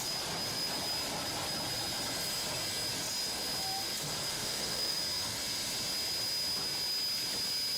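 Three-cylinder geared Shay steam locomotive working hard at close range, its rapid exhaust blending into a loud, steady roar, with a steady high-pitched whine underneath.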